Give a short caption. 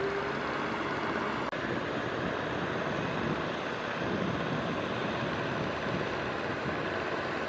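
A Kubota M6040SU tractor's four-cylinder diesel engine runs steadily under load as it pulls a rotary tiller through a flooded paddy.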